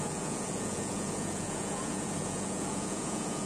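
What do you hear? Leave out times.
Loud, steady machinery noise of a power-plant turbine hall: a constant hiss with a few steady high whining tones over a low hum that swells and fades.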